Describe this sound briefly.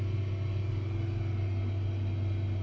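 Case IH 9250 four-wheel-drive tractor's diesel engine running steadily with a deep, even drone, heard from inside the cab while it pulls a disc harrow through stubble.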